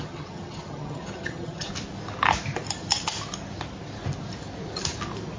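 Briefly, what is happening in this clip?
Cooked shellfish shells cracking and crunching as they are bitten, with wet eating sounds. The crackles come in three bursts.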